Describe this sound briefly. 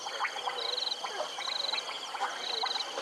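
Frogs calling in chorus.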